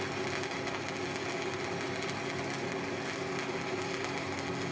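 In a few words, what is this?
MIG welder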